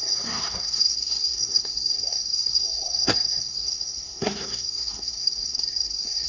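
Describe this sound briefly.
Insects chirring in a steady, high, unbroken drone, with a few scattered soft clicks and knocks.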